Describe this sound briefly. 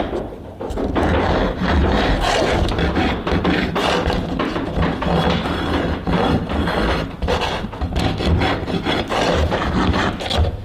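An ink stick is worked by hand against a file, with repeated irregular scraping and rubbing strokes that smooth its edges.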